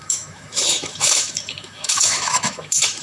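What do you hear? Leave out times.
A person slurping noodles and chewing with the mouth close to the microphone: a series of short, irregular wet slurps and smacks.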